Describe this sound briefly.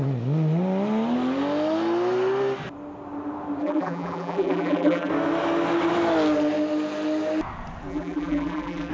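Porsche 911 GT3 RS's naturally aspirated flat-six engine revving hard, its pitch climbing and falling again and again as the car accelerates, shifts and slows. The sound breaks off suddenly a few times where one take is cut to the next.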